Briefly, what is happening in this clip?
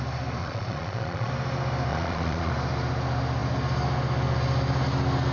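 Diesel locomotive of an approaching passenger train, its engine and rail noise growing steadily louder as it comes closer.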